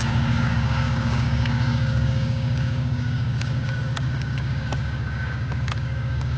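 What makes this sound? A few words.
train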